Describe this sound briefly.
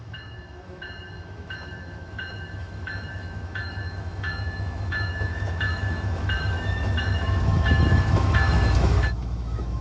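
Norfolk Southern GE ET44AC diesel locomotive approaching and passing under power.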